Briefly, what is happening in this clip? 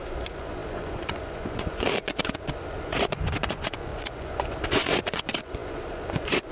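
Screws, a metal plate and a cordless drill being handled on a metal workbench: irregular clinks, clatters and scrapes of metal on metal.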